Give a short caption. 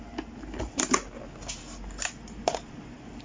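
Hard plastic toy pieces clicking and clattering as a pink plastic carry case is handled and opened and small plastic doll accessories are taken out.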